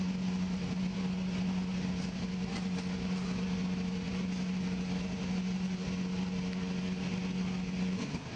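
A loud, steady mechanical drone at one constant pitch over a busy noisy background, stopping about eight seconds in.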